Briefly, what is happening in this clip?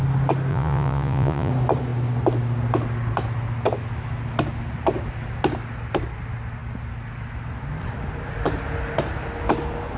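Hatchet chopping into a fallen tree branch.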